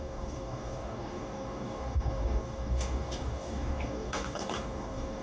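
Light clicks and taps as a steel tube RC chassis frame with a bolted-in aluminium skid plate is handled, with a low knock about halfway in and a small cluster of clicks near the end, over a faint steady hum.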